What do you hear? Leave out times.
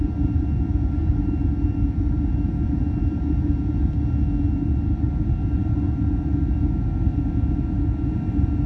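Boeing 737 passenger cabin noise during the climb after take-off: a steady roar of the jet engines and rushing air, with faint steady engine whine tones above it.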